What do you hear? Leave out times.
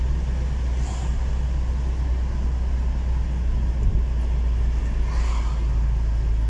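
Low rumble of a car driving in city traffic, heard from inside the car.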